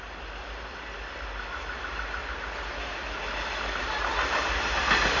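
A train approaching on the rails, its wheels running over the track and growing steadily louder.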